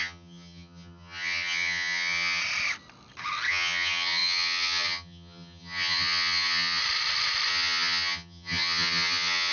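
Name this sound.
RC truck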